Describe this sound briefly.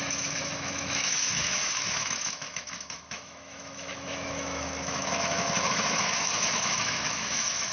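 Forestry mulcher on a Bobcat skid-steer running hard, its engine drone mixed with the drum grinding up brush and saplings.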